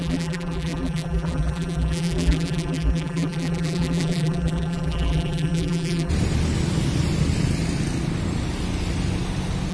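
Scania K410CB bus's rear-mounted 13-litre straight-six diesel engine idling steadily, a little louder midway, under a steady hiss.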